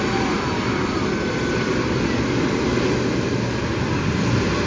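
Airbus A300-600ST Beluga's two General Electric CF6-80C2 turbofan engines running steadily as the aircraft taxis, a constant jet rumble and hiss.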